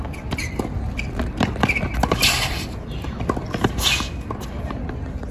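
Tennis balls being struck by rackets and bouncing on a hard court during a rally: a run of sharp pops, the loudest two in quick succession about one and a half seconds in.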